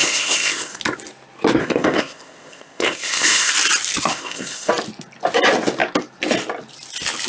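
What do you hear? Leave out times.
Panini Chronicles soccer trading-card boxes being torn open and handled: plastic wrapping crinkling and cardboard tearing, with small knocks, in busy stretches broken by short pauses.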